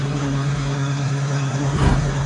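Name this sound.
lawn mower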